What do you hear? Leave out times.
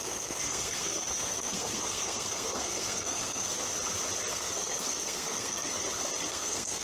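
Shallow creek water running steadily over riffles, with a steady high-pitched note underneath.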